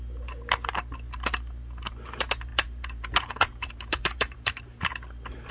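Fichet Monocommande safe lock being turned step by step to its opening combination, its mechanism clicking as it goes: an irregular run of sharp clicks, a few a second.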